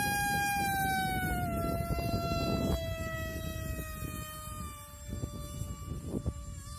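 Brushless electric motor of a foam RC plane (2217 2700kv on a 6x4 prop) spooling up to a loud, high whine as the plane is hand-launched, then sinking slowly in pitch as it climbs away. Near the end the whine dips briefly and comes back up.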